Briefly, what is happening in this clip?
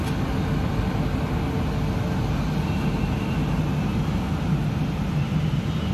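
A passenger train of LHB coaches, hauled by a WAP-7 electric locomotive, pulling out and rolling past: a loud, steady rumble of wheels on rail with a faint steady hum.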